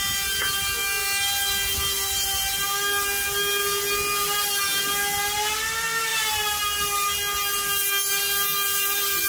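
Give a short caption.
Handheld trim router with a roundover bit, running at a steady high whine as it cuts a rounded edge along redwood trim boards.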